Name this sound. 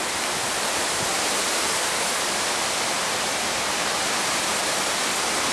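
ambient noise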